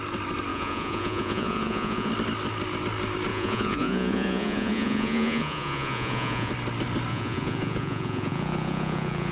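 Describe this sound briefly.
Yamaha WR450F dirt bike's single-cylinder four-stroke engine revving up and down over and over as the throttle is opened and closed.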